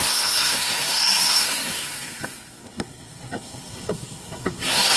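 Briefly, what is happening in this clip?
A handheld electric power tool working wood, its motor running with a high whine. It winds down with falling pitch early on.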